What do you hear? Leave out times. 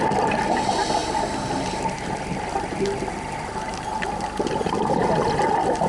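Scuba diver breathing through a regulator underwater.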